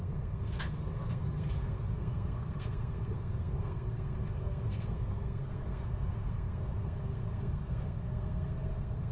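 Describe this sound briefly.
Z 20500 electric train running, heard from the cab: a steady rumble of wheels on rail, with a whining tone that slowly rises in pitch through most of the stretch as the train gathers speed. Scattered sharp clicks cut through now and then.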